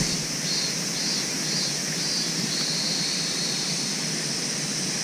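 Outdoor summer ambience: a steady, high-pitched insect drone over a faint hiss.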